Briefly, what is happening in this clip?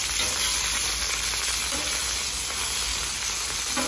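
Thick-cut bacon and sausages sizzling steadily in grease on a flat top griddle, with a few light scrapes of a metal spatula as strips of bacon are lifted and moved.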